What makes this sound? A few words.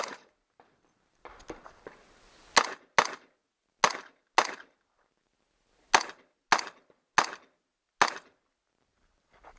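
rifle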